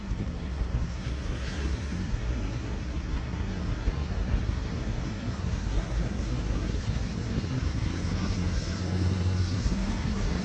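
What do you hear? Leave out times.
Steady rain drumming on an umbrella overhead, mixed with the hiss of tyres on a wet city street.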